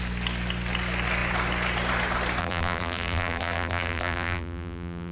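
Congregation applauding, a dense patter of many hands clapping that begins a moment in and stops abruptly about a second before the end.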